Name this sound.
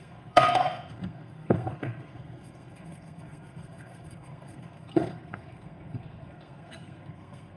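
dishes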